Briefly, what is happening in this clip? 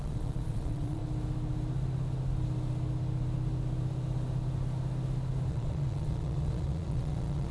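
Chrysler 440 (7.2 L) V8 of a 1974 Jensen Interceptor running steadily, heard from inside the cabin as a deep, even drone.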